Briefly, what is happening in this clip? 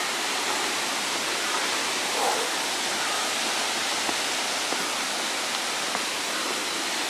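A tall waterfall's falling water makes a steady, even rush, with a few faint ticks now and then.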